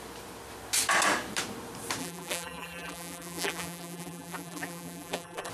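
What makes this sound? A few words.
cat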